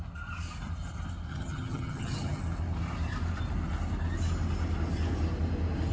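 Diesel-electric locomotives G523 and XR559 hauling a grain train past at close range, their engines running with a deep rumble that grows louder as they come alongside.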